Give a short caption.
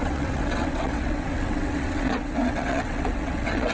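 Hidromek 102S backhoe loader's diesel engine running steadily while the backhoe arm digs in wet mud, with scattered knocks and scrapes from the bucket working the ground.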